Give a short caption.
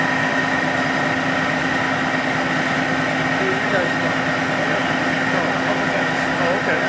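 Heavy emergency truck idling: a steady engine drone with a constant high whine over it.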